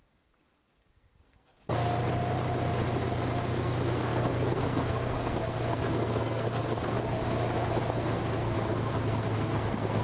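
UTV engine running steadily while the vehicle drives, with a strong low hum and a wash of noise. It cuts in abruptly about two seconds in, after a nearly quiet start with a few faint clicks.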